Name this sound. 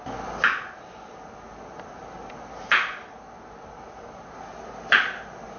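cutting board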